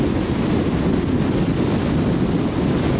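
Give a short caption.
Strong wind buffeting the microphone: a loud, fluttering rush.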